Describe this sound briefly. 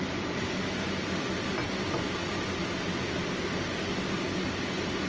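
Kitchen extractor fan running with a steady low hum.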